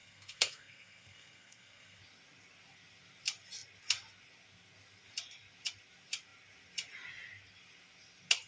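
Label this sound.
scissors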